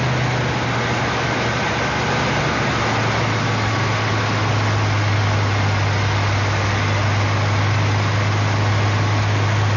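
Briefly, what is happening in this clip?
Single-engine light seaplane heard from inside the cockpit.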